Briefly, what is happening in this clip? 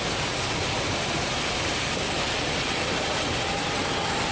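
Rushing river water with the engines of off-road 4x4s driving through the ford and past close by, one after another.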